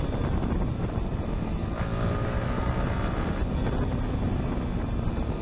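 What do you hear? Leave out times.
Yamaha R15M's single-cylinder engine pulling hard as the bike accelerates, its pitch climbing several times and dropping back at each gear change, with wind rush over the bike.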